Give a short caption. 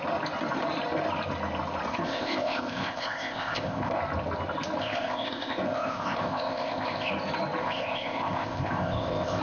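A pan of thin fish curry gravy simmering and bubbling steadily, with a few light clicks and scrapes of a metal spatula stirring it.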